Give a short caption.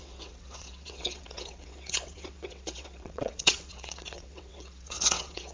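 Crunching and chewing of crispy fried chicken wings and a dill pickle slice: irregular crisp bites.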